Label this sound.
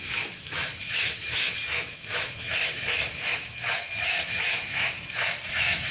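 model train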